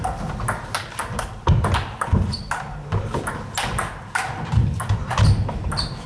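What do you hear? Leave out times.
Table tennis rally.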